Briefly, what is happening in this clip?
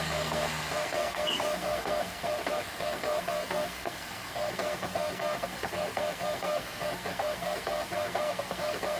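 A MacBook Pro's slot-loading optical drive reading an install DVD during boot.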